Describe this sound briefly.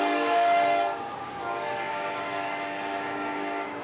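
A CSX diesel freight locomotive's multi-chime air horn sounds three blasts.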